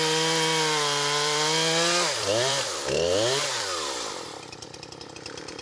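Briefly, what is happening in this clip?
Poulan Pro two-stroke chainsaw running.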